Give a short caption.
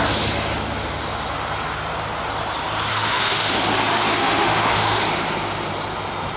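JNR 115 series electric train pulling slowly into the station.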